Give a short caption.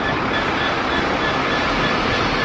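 Class 66 diesel-electric locomotive's two-stroke V12 engine running as the locomotive approaches light engine at low speed. The engine note swells and eases a few times.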